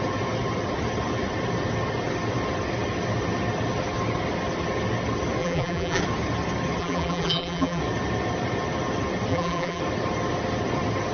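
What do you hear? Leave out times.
Hydraulic power unit of a vertical metal-chip briquetting press running steadily, a constant machine hum with several steady tones.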